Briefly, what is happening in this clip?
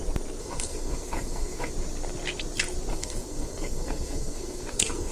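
A person chewing a mouthful of Korean home food close to the microphone: a continuous, irregular run of small wet clicks and chews.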